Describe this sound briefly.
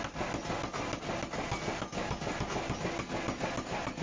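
Power hammer forging a red-hot metal bar on its anvil, the ram striking in a rapid, steady series of blows.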